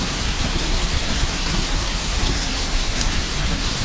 Piramida, Maribor, Slovenia - flying leaves
dry leaves flying and slowly descending on soft autumn carpet, wind, passers-by walking above